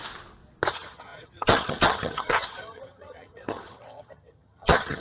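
Chiappa Rhino revolver firing .38 Special rounds in a string of shots. The loudest come in two quick pairs, one about two seconds in and one at the very end, with single shots between them.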